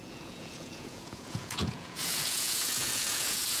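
Smoked sausage links and pork patties sizzling on a hot Blackstone tabletop griddle, a steady hiss that starts suddenly about halfway through. Before it, low quiet with a couple of light clicks.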